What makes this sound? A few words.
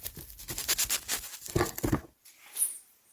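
handling noise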